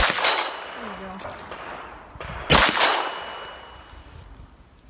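Two pistol shots about two and a half seconds apart, each followed by the clang of a steel plate on a plate rack being hit and ringing out briefly.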